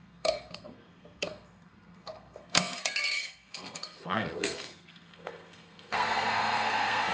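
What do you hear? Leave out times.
Snap ring pliers and small metal parts clicking and clinking against the aluminium rear wheel hub as a snap ring is worked out.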